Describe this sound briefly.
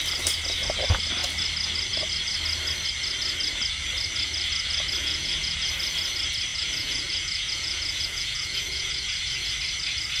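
A chorus of crickets trilling steadily in several overlapping rapid pulsing trills, with a few brief knocks scattered through it.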